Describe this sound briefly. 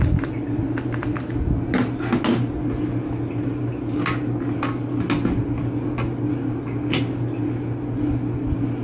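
Scattered sharp plastic clicks and taps as hands handle the cable connectors and wiring on an opened flat-screen TV's main board.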